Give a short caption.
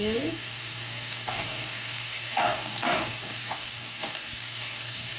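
Rice and seasonings sizzling in hot oil in a frying pan while a wooden spatula stirs and scrapes.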